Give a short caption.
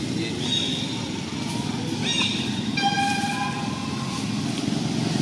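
A steady low rumble like a motor or distant traffic.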